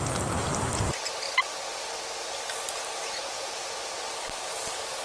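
Corn cakes sizzling in hot oil in a frying pan, a steady faint hiss. A short high squeak comes about one and a half seconds in, and a single click near the end.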